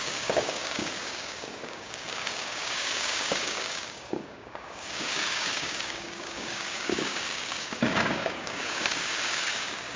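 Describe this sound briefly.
Neighbourhood fireworks.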